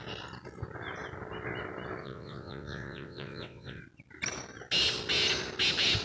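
A bird gives a quick run of about seven sharp, falling chirps about two seconds in. Louder bursts of rustling noise follow, with a short low thump near the end.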